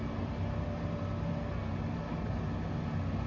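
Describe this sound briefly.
Komatsu PC150-5 hydraulic excavator working under load: a steady diesel engine note, with hydraulic whine that rises and falls in pitch as the boom, arm and bucket dig and swing.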